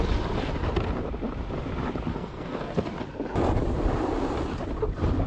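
Wind buffeting an action camera's microphone while following a snowboarder downhill at speed, mixed with the steady hiss and scrape of snowboards sliding over packed snow.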